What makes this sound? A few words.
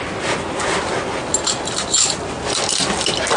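tractor engine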